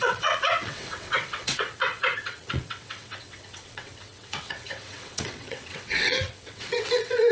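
Two people laughing hysterically in breathless, rapid pulses, swelling near the end into a louder, drawn-out high-pitched laugh.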